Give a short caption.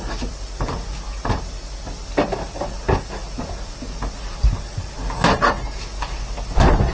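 Kitchen knife knocking and scraping on a chopping board while fresh ginger is peeled: irregular sharp clicks and taps.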